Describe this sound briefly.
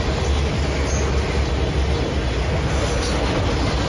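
Freight train of autorack cars rolling past close by: a loud, steady rumble of steel wheels on rail.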